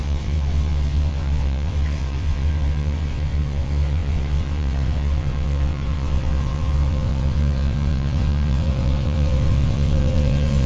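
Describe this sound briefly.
A slow queue of classic and modern Mini cars idling and creeping past in low gear, a steady low engine rumble.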